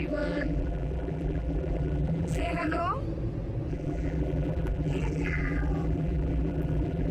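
Steady low rumble of a car cabin on the move, with several short, high-pitched vocal calls from a young child that glide up and down in pitch.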